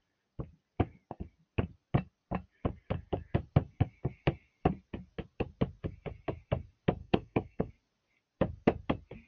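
A nearly empty plastic bottle of craft black acrylic paint being knocked and shaken upside down against the work surface to get the last paint out: rapid sharp knocks, about five a second, pausing briefly twice.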